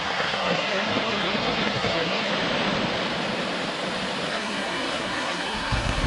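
Small fellside waterfall on a beck, water rushing steadily over rocks. A low rumble of wind on the microphone comes in near the end.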